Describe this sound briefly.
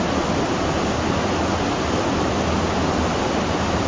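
Waterfall pouring.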